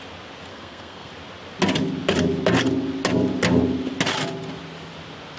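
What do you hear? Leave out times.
Mason's trowel working mortar in a metal wheelbarrow.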